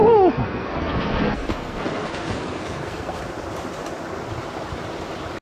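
Steady rush of a waterfall pouring into a pool, opening with a man's short vocal cry that rises and falls in pitch. Near the end the rush drops away to the quieter trickle of a shallow creek.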